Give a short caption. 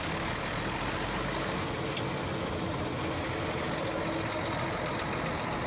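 The diesel engine of a Bandit Beast 3680 horizontal grinder, running loud and steady.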